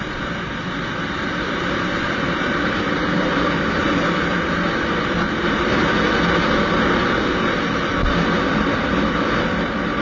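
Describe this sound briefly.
Motorcycle riding along a highway.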